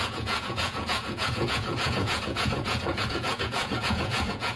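A peeled carrot being grated on a stainless-steel box grater, pushed up and down in a steady rhythm of rasping strokes against the blades.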